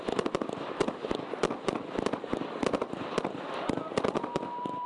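Fireworks firing in quick succession: a dense run of sharp bangs, several a second, over a continuous crackle as shots go up and break overhead. A steady high whistle-like tone sets in near the end.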